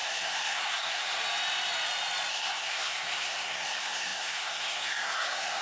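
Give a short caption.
Large concert crowd cheering and whistling, a steady mass of crowd noise with many short whistles and shouts rising and falling throughout.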